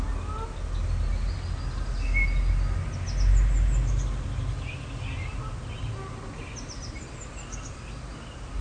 Canadian geese make a lot of noise near the Vas-t'y-frotte island, which is a very strange name. it means... huh, how to explain... in old french, something like : go there and rub you. That's not very clear. In fact, what is sure is that island represent a natural sanctuary, as it was a military domain until shortly. Birds especially go here in colony.